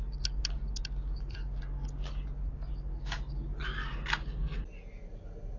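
Scattered light clicks and knocks of kitchen utensils and containers being handled, over a steady low hum that cuts off about four and a half seconds in.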